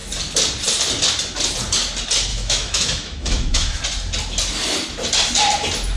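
Dogs' claws clicking and tapping irregularly on a hard wood-look floor as the dogs move about, mixed with footsteps and the rustle of gear.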